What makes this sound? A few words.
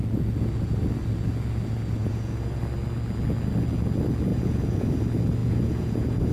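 drone motor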